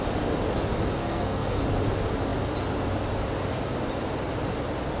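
DB class 601 TEE diesel train's engines running steadily, a low, even drone.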